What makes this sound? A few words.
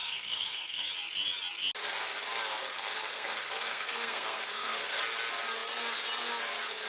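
angle grinder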